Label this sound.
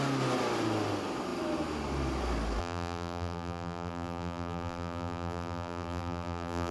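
diesel engine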